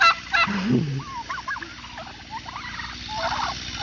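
Domestic turkeys gobbling: a loud, rapid gobble at the start, then repeated quieter gobbling bouts.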